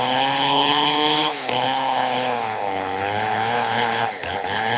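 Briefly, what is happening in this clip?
Stihl 070 two-stroke chainsaw at full throttle ripping a merbau log lengthwise into planks.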